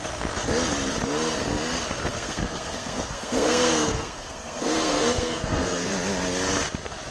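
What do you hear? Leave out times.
Dirt bike engine revving up and down as it is ridden off-road, its pitch rising and falling again and again through throttle and gear changes, over steady rough noise of the ride.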